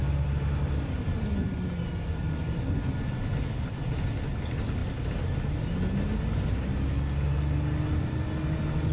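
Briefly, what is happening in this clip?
Dennis Dart SLF bus heard from inside, its diesel engine and loud Voith automatic gearbox running under way.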